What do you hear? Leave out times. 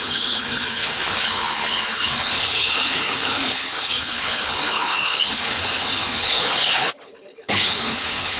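Table saw motor spinning up with a rising whine and running, the blade's pitch sagging as a board is fed through the cut.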